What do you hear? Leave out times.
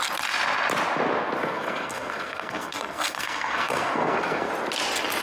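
Ice hockey pucks being shot with a stick and striking the boards, net and ice, as irregular sharp cracks, several close together at times, echoing around an indoor rink.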